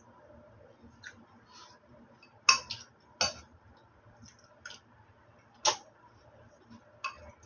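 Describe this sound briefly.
Metal spoon clinking against a ceramic cereal bowl while eating cornflakes and milk: about a dozen sharp, irregular clinks, some in quick pairs.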